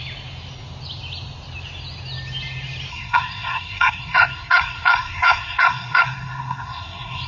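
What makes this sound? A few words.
turkey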